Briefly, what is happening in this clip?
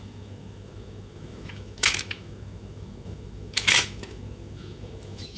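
Scattered sharp clicks and taps over a low steady hum.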